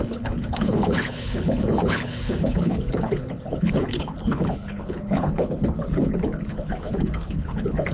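Water lapping and slapping irregularly against a fishing boat's hull, with a steady low hum that comes and goes.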